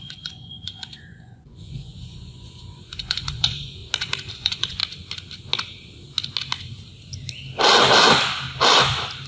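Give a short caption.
Small loudspeaker of a homemade PAM8403 electret-microphone amplifier being tested after it is switched on by its push button. It gives scattered clicks, a few brief high whistles, and several loud bursts of amplified scratching and tapping noise in two clusters.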